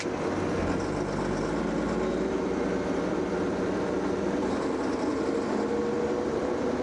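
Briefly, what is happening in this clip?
Engine and road noise of a moving vehicle heard from inside it.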